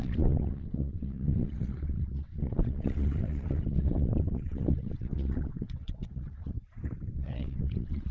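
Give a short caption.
Wind buffeting the microphone.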